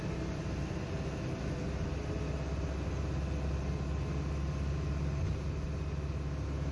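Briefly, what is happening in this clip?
Engine and road noise of a moving road vehicle, heard from inside the cab: a steady low drone with tyre hiss.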